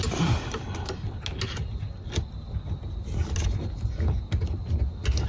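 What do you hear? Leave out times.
Irregular light clicks and rattles of metal wires and plastic parts being handled on the lumbar support frame of a Honda Pilot front seat back.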